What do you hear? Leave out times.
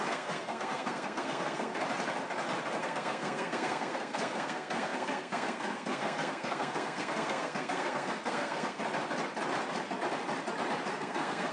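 Three-stamp mill battery running, its stamps dropping one after another to crush ore in a steady, rapid, continuous clatter of metal impacts.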